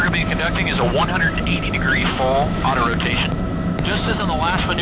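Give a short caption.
Bell 206B helicopter cabin noise inside the cockpit in flight.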